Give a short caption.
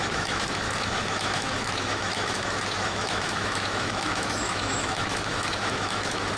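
A machine running with a steady whirr and many sharp clicks over a low hum.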